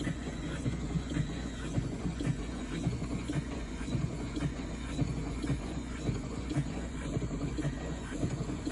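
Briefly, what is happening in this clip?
A model English beam engine running steadily, its exhaust hissing in a regular rhythmic chuff with light mechanical clatter from the moving linkage.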